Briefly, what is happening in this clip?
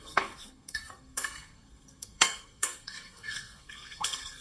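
Metal spoon stirring an olive-oil and spice marinade in a ceramic bowl, clinking and scraping against the bowl in quick irregular strokes.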